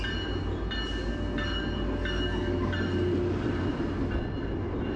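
Diesel-hauled Tri-Rail double-deck commuter train pulling in along the platform: a steady low rumble of the train and its wheels, with high thin squealing tones that come and go.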